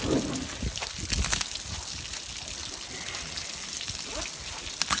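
Water pouring in a steady trickle from a boat's hull drain hole and splashing onto gravel and grass, with a couple of brief clicks.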